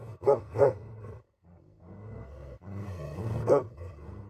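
Tibetan Mastiff barking with a deep voice: two barks in quick succession about half a second in, and one more near the end. A low, steady growl runs between the barks.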